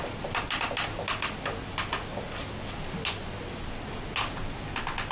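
Sharp plastic clicks of buttons pressed on a small handheld remote. They come in quick runs of several, with single clicks between.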